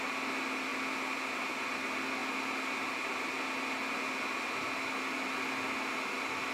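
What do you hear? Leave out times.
Cooling fans of a Dell PowerEdge R720xd rack server running steadily while it boots: an even whir with a low hum under a high whine.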